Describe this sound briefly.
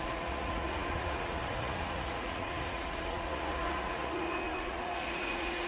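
QT5 HVLP spray turbine running with a steady whine.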